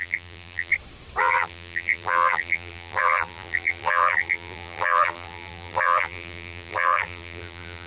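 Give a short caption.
Quail giving its repeated 'wong wong' call.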